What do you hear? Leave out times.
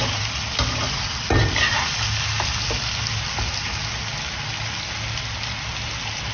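Elephant yam strips frying in oil in a metal kadai, sizzling steadily, while a slotted metal spatula stirs them with irregular sharp clinks and scrapes against the pan.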